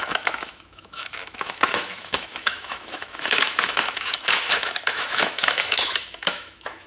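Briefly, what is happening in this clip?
Cardboard box and plastic blister tray of a toy makeup set being handled and unpacked.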